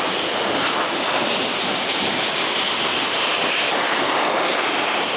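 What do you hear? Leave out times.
Small waterfall rushing steadily over rocks into a forest stream.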